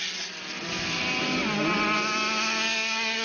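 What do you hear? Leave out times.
Several grass-track racing motorcycles running hard around the course.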